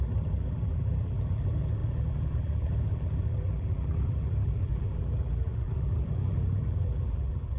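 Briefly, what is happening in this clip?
Vehicle engine running steadily at low speed, a deep continuous rumble, mixed with the engines of motorcycles riding close by in a group.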